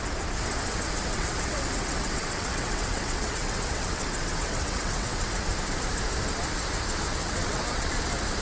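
Steady rush of the Iguazu Falls' many cascades, an even noise of falling water that holds the same level throughout.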